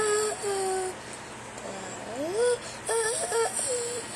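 A girl's high voice singing without accompaniment in a small room: one long held note, then a rising swoop and a few short, quick notes.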